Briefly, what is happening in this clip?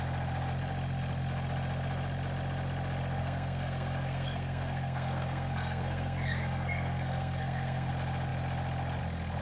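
The Alstor 834 mini forwarder's 3-cylinder diesel engine running at a steady speed while powering its hydraulic crane.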